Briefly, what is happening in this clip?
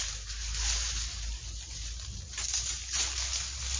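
Dry leaves and palm fronds rustling and crackling as a green mesh net is pulled out from under them and gathered up by hand.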